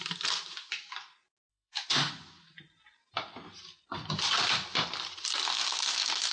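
Crinkling and rustling of a plastic snack packet being handled, in short spurts at first and nearly continuous from about three and a half seconds in.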